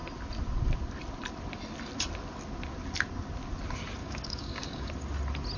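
A person eating: chewing, with scattered small clicks and taps.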